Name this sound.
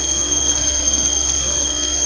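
CNC milling machine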